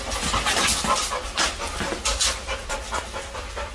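Young golden retriever panting faintly.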